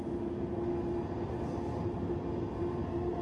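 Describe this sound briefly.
Siemens S70 light rail car running between stations, heard from inside.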